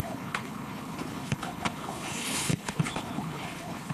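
A series of sharp thuds of footballs being struck and caught during goalkeeper drills, about seven at uneven intervals, the loudest a little before the end, with faint distant voices between them.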